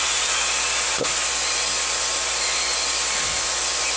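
Steady airy hiss of a hot air rework station blowing while a small surface-mount resistor is desoldered from a logic board, with one brief short sound about a second in.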